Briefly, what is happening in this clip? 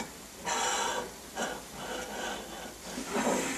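Steel linear guide rail and its T-nuts scraping as they slide along the slot of an aluminium C-beam extrusion: several uneven rasping strokes.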